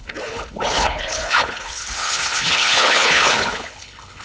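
Small electric RC water jet thruster run in short throttle bursts, its motor whining up and down in pitch while the jet churns and sprays the water; the loudest rush of water comes about three seconds in and dies away half a second later.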